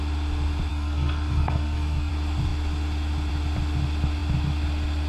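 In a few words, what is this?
wheel loader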